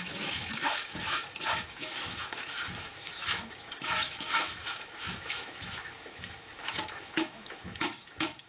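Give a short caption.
Wet rice being rinsed and poured between aluminium bowls, with irregular bursts of splashing and trickling water.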